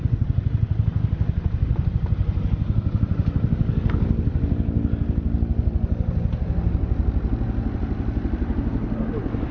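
A small engine running steadily close by, with a fast, even pulse.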